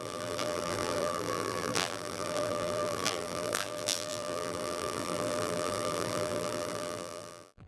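A machine running steadily with a high whine, and a few sharp clicks in the middle. It cuts off suddenly shortly before the end.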